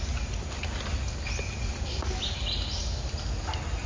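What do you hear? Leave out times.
Forest ambience.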